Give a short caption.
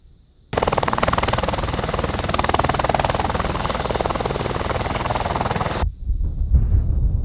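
Medical helicopter with its turbine running and main rotor spinning at close range.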